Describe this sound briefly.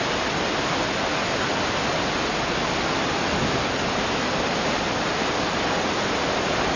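River water rushing steadily over rocky rapids and small cascades, an unbroken even noise.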